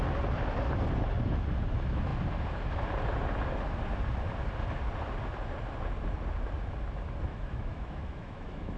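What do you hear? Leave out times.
Off-road vehicle driving on a gravel dirt road: steady noise of the engine and the tyres on gravel.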